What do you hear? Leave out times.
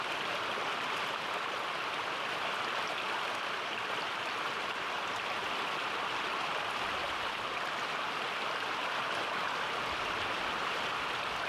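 Shallow forest stream running steadily over rocks, with occasional splashes of hands scooping water.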